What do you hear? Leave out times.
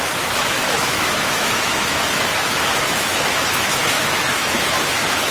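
Steady rain falling: an even hiss with a few faint drop ticks.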